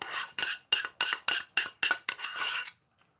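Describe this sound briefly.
Metal spoon scraping and tapping against a non-stick frying pan: quick runs of ringing clinks in three bursts.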